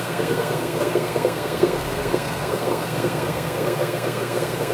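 Homemade aluminium beer-bottle alcohol jet stove burning steadily under a stovetop espresso pot, its flames making an even rushing noise while the water in the pot is starting to bubble.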